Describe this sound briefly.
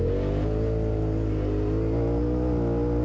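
Side-by-side UTV engine pulling under throttle on a dirt trail, its pitch climbing and holding.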